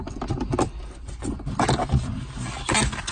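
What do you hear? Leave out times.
Leather gear gaiter and its plastic trim surround being handled and fitted over a Mk2 Focus RS gear lever: rustling with a handful of sharp clicks and knocks.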